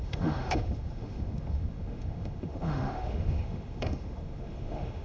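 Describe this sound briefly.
Scattered knocks and rustles of hands handling fishing gear and a freshly caught small smallmouth bass inside a hollow plastic kayak, over a steady low rumble of wind on the microphone.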